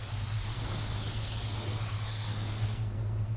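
Automotive paint spray gun hissing steadily as it lays down a wet coat of base on a car panel. The air cuts off a little over two and a half seconds in. A steady low hum runs underneath.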